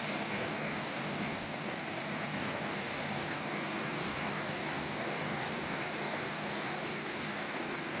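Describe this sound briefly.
Couscous extrusion production line running: a steady, even machine hum and hiss of motors and fans, unchanging in level.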